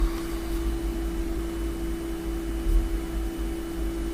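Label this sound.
computer mouse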